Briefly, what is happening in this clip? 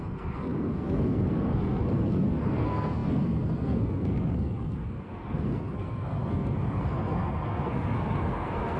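Jet noise from a formation of eight KAI T-50 trainer jets, each on a single General Electric F404 turbofan, heard from the ground as a steady rumble.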